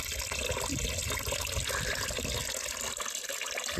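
A thin stream of spring water from a fountain spout splashing steadily into a concrete pool.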